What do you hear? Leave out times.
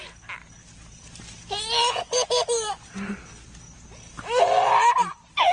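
A dog barks and a baby laughs.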